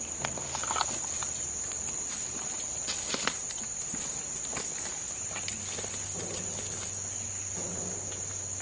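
Steady high-pitched insect chorus, with scattered footsteps crunching through dry leaf litter and pine straw as a man walks away.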